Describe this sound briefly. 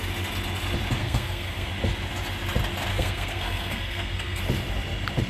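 Freight train boxcars and refrigerator cars rolling past: a steady low rumble, with the wheels clacking irregularly over the rail joints.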